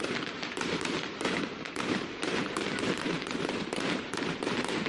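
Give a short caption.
Fireworks display.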